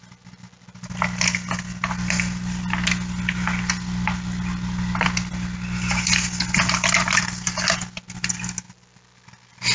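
Wet plastic shipping bag crinkling, with small splashes of water, as a hand nets tilapia fingerlings out of it; the crinkling is irregular and stops about eight and a half seconds in. A steady low hum runs underneath.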